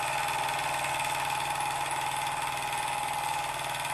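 Wilesco D20 toy live-steam engine running steadily, its flywheel spinning at an even speed, with a constant pitched hum just under 1 kHz over a fast, even chuffing.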